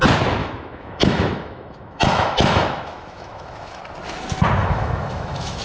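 Five gunshots from blank-firing rifles, unevenly spaced over about four and a half seconds, each followed by a brief echo; the first two are the loudest.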